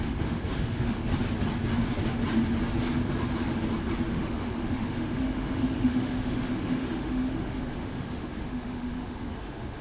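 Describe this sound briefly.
Regional passenger train hauled by an FS E464 electric locomotive moving along the platform.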